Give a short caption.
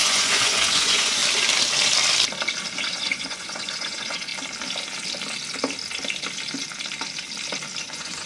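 Pork sausages frying in hot oil in a pan.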